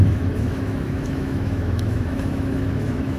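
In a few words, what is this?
hum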